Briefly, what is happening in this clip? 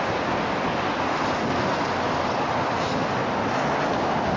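Wind blowing over the camera microphone.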